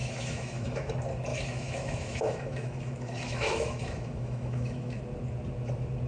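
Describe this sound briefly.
Bone broth poured from a carton into a pot, a steady splashing trickle of liquid.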